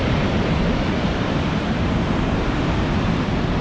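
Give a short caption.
Surf breaking and washing up a sandy beach, with wind buffeting the microphone; a steady wash of noise with no distinct events.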